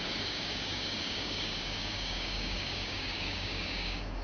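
A long drag on an e-cigarette: air hissing through the atomizer as the rebuilt 0.51-ohm Joyetech coil head fires at 40 watts, steady for about four seconds and then cutting off.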